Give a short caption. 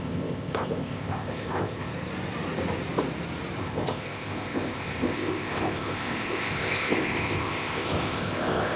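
Meat cleaver chopping chicken on a wooden chopping block.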